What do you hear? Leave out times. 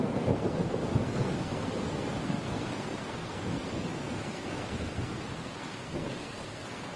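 Steady rain falling.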